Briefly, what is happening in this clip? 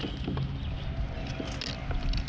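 A small fish being hooked and reeled to a bass boat: a low thump at the hookset.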